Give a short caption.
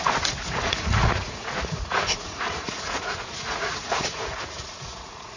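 A large puppy playing with a rope-and-ball toy on grass: paw steps, scuffling and the toy being mouthed and chewed.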